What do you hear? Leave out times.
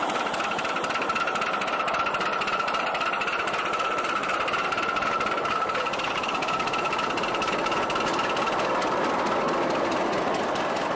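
Miniature live-steam engines running: first a loud steam hiss with a steady high tone.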